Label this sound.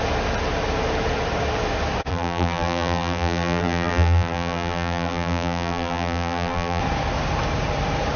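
vehicle engine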